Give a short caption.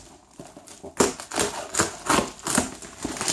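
Plastic courier mailer bag and a thin foam wrapping sheet crinkling and tearing as a parcel is unwrapped by hand: a long run of irregular rustles and sharp rips.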